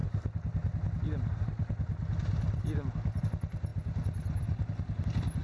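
Enduro dirt-bike engines idling close by: a loud, steady, fast low pulsing, with voices faintly over it.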